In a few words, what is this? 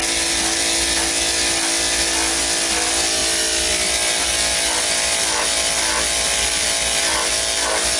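hair clippers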